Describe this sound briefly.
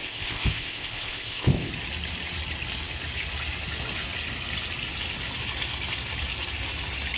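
Pancake batter sizzling in melted butter on a hot flat-top griddle.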